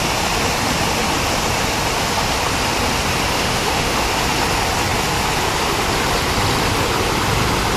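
Small artificial waterfall splashing steadily over rocks into a pool.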